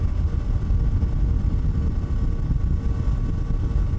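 Wind buffeting the microphone over the steady running of a Honda CT125 Hunter Cub's single-cylinder engine at riding speed, with a low, uneven rumble and a faint steady engine hum.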